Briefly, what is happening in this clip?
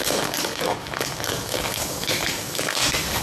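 A small printed wrapper bag being pulled open and crumpled by hand.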